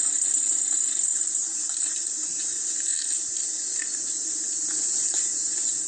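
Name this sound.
insects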